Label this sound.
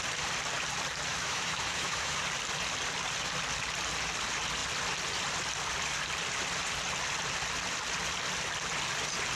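stream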